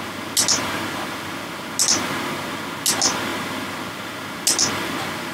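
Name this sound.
computer mouse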